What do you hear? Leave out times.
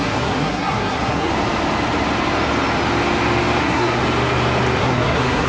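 Road traffic: a steady wash of noise.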